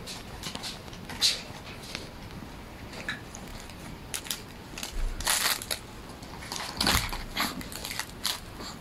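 Small Chihuahua-type dog gnawing at a candy in a clear plastic wrapper: faint, irregular crinkling and crunching of the wrapper, with a couple of louder bursts in the second half.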